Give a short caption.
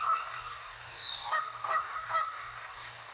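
A flock of geese honking in long rapid runs, with short pauses between the runs.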